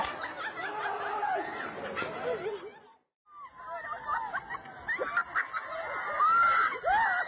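People laughing, with bits of voices mixed in. The sound drops out briefly about three seconds in, then laughter and voices go on.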